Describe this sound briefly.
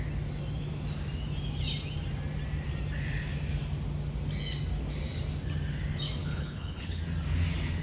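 Several birds calling in an aviary: short chirps and squawks scattered throughout.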